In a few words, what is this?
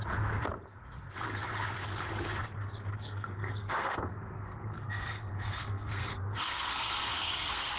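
wire brush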